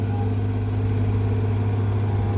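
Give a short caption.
Hino Dutro dump truck's diesel engine idling.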